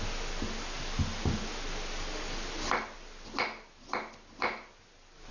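Kitchen knife slicing boiled carrots into rounds on a wooden cutting board: a sharp knock of the blade hitting the board with each cut, about half a dozen of them from about two and a half seconds in, after a steady low hiss.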